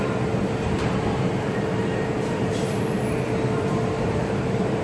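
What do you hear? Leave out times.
Steady roar of a glassblowing workshop's gas-fired furnace and burners, with electric fans running and a constant hum.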